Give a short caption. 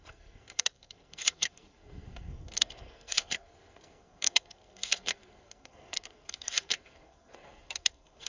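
Pump-action shotgun being reloaded by hand.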